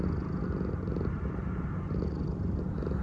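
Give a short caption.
Domestic cat purring quietly and steadily.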